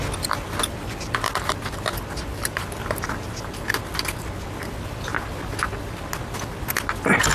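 Precision screwdriver working the small screws of an iPhone XR logic board: faint, scattered metal clicks and ticks, with a louder cluster of clicks about six and a half seconds in.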